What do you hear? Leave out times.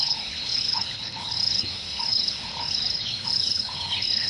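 Outdoor chorus of calling insects and frogs.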